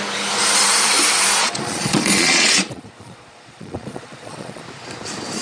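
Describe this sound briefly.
Wooden boards scraping and knocking as they are slid into place on a wooden frame.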